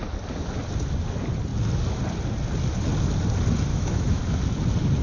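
Wind buffeting the microphone in a steady low rumble over the wash of sea waves against shore rocks.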